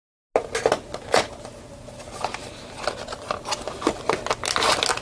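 Small paperboard retail box being opened by hand: a few sharp clicks and taps as the end flap is pulled open, then soft scraping and rustling of card as the inner box slides out, growing louder near the end.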